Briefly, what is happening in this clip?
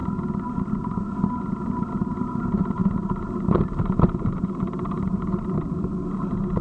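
Steady rumble and rattle of a vehicle rolling down a gravel road, with sharp knocks from bumps now and then.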